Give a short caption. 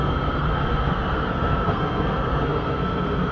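Motorcycle engine running steadily while riding at road speed, mixed with wind and road noise on the microphone.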